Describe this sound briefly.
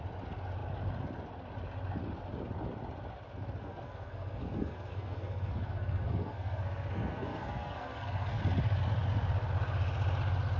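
TasRail TR class diesel locomotive hauling a log train, heard approaching before it comes into view.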